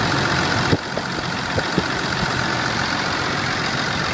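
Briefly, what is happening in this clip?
A 6.7-litre Cummins turbo-diesel straight-six idling steadily.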